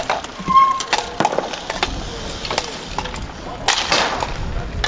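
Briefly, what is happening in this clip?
Hardcourt bike polo in play: sharp clacks of mallets striking the ball and each other, bicycles rattling over the asphalt, and short shouts from the players.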